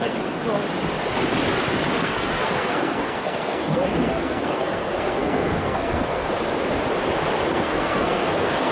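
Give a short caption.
White-water river rapids rushing around a tandem open canoe as it is paddled downstream: a steady, unbroken noise of moving water.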